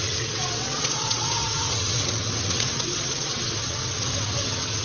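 Chopped bell peppers and spring onions sizzling as they stir-fry in an aluminium wok over a gas flame: a steady frying hiss, with a faint low hum underneath.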